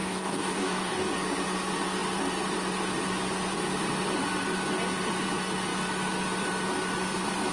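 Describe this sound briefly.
Electric blender motor running steadily with a small glass grinding jar, grinding home-roasted coffee beans into ground coffee. A steady whirring noise with a constant hum underneath.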